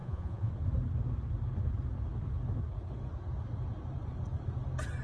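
Steady low rumble of road and engine noise inside a moving car's cabin. About four and a half seconds in there is one brief, sharp, higher sound.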